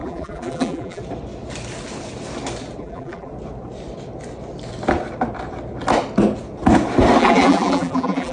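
Cats playing in and against a cardboard box: the box scuffs and rustles, with a cluster of sharp knocks and thumps about four and a half to seven seconds in, then about a second of denser scratching and rustling of the cardboard.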